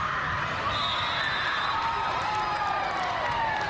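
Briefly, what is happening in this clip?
Busy volleyball hall: volleyballs being hit and bouncing on the floor, against a steady babble of many overlapping voices from players and spectators across several courts.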